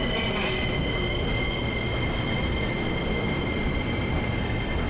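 Train rumbling on the rails with a steady, high-pitched wheel squeal; the upper squeal tone fades in the first second or two while the rumble carries on.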